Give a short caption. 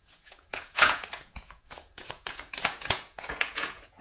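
A deck of tarot cards being shuffled by hand: a run of irregular, soft card slaps and rustles.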